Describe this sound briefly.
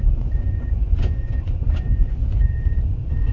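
Komatsu PC210 excavator's diesel engine and hydraulics working under load, heard from inside the cab, with scattered knocks and clicks as the bucket's corner tooth rips through frozen ground.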